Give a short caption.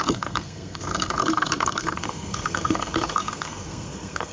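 Plastic seasoning sachets crinkling as they are torn open and emptied, with light clicks.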